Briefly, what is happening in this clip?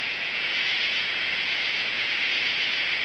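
Night insect chorus: a steady, high-pitched buzzing drone that pulses gently.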